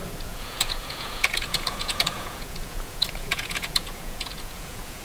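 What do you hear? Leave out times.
Computer keyboard being typed on: sharp key clicks in short, irregular runs.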